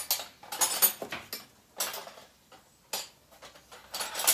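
Small metal tools and parts clinking and rattling as they are handled, in short irregular clatters, the loudest near the end.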